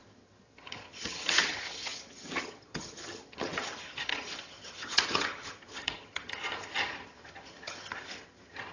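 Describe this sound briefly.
A sheet of paper being handled and folded on a wooden tabletop: irregular bursts of rustling and sliding as the sheet is turned and its folds are pressed down, with short crisp creasing clicks between quiet gaps.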